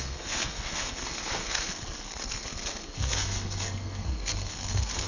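A cat nosing around with its head inside a thin plastic shopping bag, the plastic crinkling and rustling in irregular bursts. A low rumble joins in about three seconds in.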